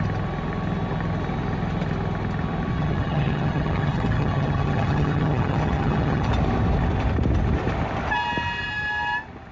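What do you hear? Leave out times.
Petrol engine of a 7.25-inch gauge miniature Victorian Railways T Class locomotive running steadily as it hauls a ride-on train along the track.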